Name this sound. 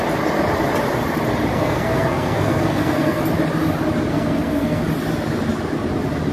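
engine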